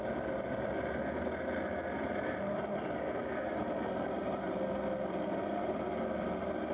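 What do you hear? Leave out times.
Tracked armoured vehicles, Type 74 tanks and a Type 89 infantry fighting vehicle, driving past close by with their diesel engines running loudly and steadily.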